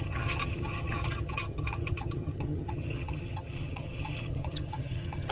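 A car's turn-signal indicator ticking steadily over the low hum of the engine and road, with light rattles and jingles in the cabin as the car turns.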